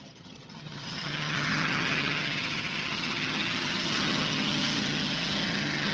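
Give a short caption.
Modified pulling tractor's engine, fitted with chrome intake stacks, at full throttle under load.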